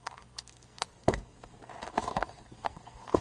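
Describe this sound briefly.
Plastic shrink-wrap crinkling and tearing as it is pulled off a factory-sealed box of trading cards, with sharp crackles and taps of the cardboard box being handled.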